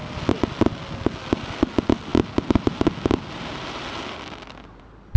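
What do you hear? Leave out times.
Fireworks being fired: a rapid run of sharp pops and crackles over a hissing rush.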